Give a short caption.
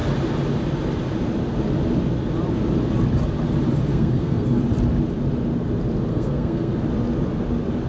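Steady drone of a car's engine and its tyres on a snow-covered road, heard from inside the cabin. Faint talk, apparently from the car radio, comes and goes under it.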